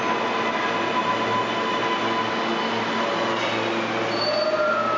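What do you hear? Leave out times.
Kawasaki R143 subway train pulling into an underground station, its steel wheels running loudly on the rails as it slows.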